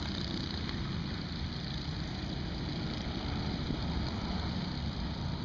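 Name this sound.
go-kart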